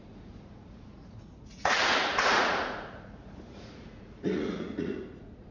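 Two loud handclaps in unison, about half a second apart, ringing on in a large hall: the ceremonial claps of an aikido closing bow toward the shrine. A short burst of voices follows about a second and a half later.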